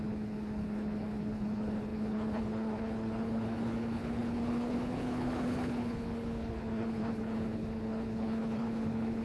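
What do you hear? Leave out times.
RC foam model plane's motor and propeller running steadily in flight, heard from on board, a steady drone over rushing air.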